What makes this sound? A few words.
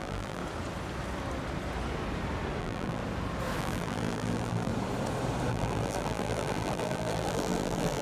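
bus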